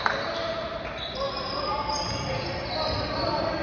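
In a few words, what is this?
basketball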